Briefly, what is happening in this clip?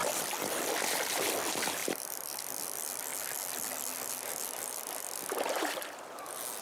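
Flowing river water, a steady rush.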